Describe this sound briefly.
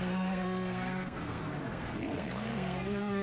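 Yamaha YZ125 single-cylinder two-stroke motocross engine ridden hard: it revs up and drops back again and again as the rider accelerates, shifts and rolls off.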